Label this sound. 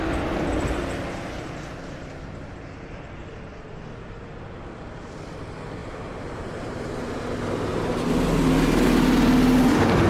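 traffic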